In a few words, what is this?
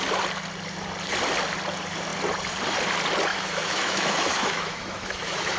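waves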